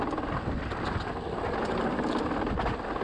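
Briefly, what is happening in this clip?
Wind rushing over the microphone while riding a mountain bike, with a steady rumble from the tyres and a dense rattle of small knocks from the bike on a rough, rocky trail.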